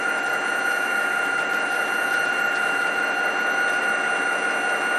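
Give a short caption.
Model diesel-hauled coal train running on the layout: a steady whine from the locomotive drives over the rattling clatter of the cars rolling along the track.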